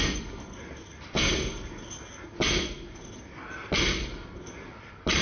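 Barbell loaded with bumper plates touching down on a rubber gym floor between deadlift reps: five sharp thuds in a steady rhythm, about a second and a quarter apart.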